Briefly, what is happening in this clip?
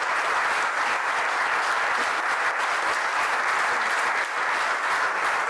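An audience applauding.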